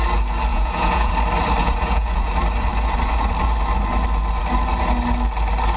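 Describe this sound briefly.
Chang Jiang 750 sidecar motorcycle's flat-twin (boxer) engine running steadily at low road speed, heard from on board the bike.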